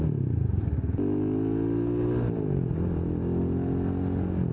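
Rusi Sigma 250 motorcycle engine under way. About a second in it revs up sharply and holds, then the note glides down about halfway through and settles to a lower steady run.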